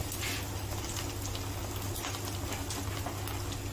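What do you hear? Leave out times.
Beaten eggs frying in a nonstick pan, a soft steady sizzle over a low hum, with a few light clicks of a spatula against the pan.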